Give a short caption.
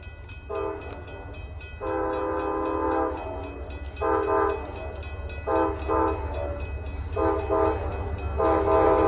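Amtrak GE Genesis diesel locomotive's horn sounded as a horn show: a long blast.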